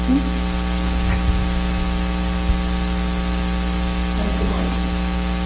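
Steady electrical mains hum with a faint hiss, unchanging throughout, with a few very faint small handling noises.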